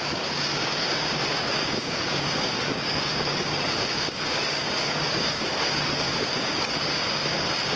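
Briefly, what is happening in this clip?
Steady rush of wind on the microphone and moving water, with a low steady hum underneath.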